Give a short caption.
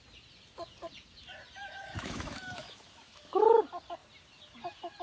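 A flock of free-range village chickens clucking as they feed.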